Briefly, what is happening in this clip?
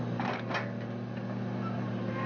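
Sumitomo SH210 excavator's diesel engine running steadily, its pitch shifting a few times as the hydraulics take load while it digs and swings, with a thin steady whine above it. Scattered sharp knocks and clatters of the bucket and soil striking the dump truck's bed.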